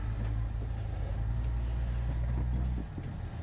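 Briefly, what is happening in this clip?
A 2013 Jeep Wrangler Unlimited Rubicon's 3.6-litre V6 running at low speed while crawling over rocks, its revs rising and falling.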